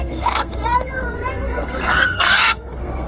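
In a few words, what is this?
macaw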